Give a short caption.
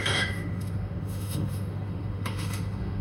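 Metal spoon scraping and clinking against ceramic bowls as shredded kadayıf pastry is spooned from one bowl into another.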